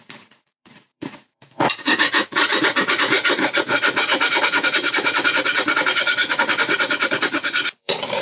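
Flat hand file scraping across a steel shaft from a lathe turret tailstock in rapid, even short strokes, after a few light handling clicks. The file is dressing down metal that has been battered.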